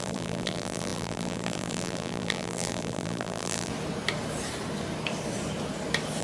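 Kitchen knife being stropped edge-trailing on a handheld leather strop loaded with 1 micron diamond compound: faint soft strokes with a few light ticks, the last burr being cleaned off the edge.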